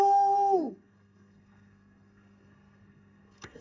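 A man's high, held "Ooh!" of mock surprise, steady for about a second and then dropping in pitch as it fades, followed by only a faint steady hum.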